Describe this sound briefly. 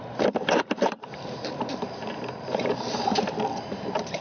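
Rustling and handling noise on a rifle-mounted camera, with many scattered sharp clicks and knocks.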